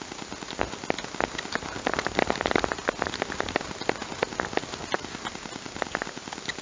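Kitchen knife cutting through soft bracken-starch jelly and tapping on a wooden cutting board: a run of faint, irregular clicks, thickest about two seconds in.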